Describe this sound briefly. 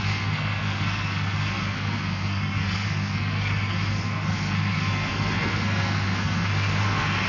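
Large John Deere farm tractor's diesel engine running steadily as it works the hayfield, growing gradually louder as it comes closer.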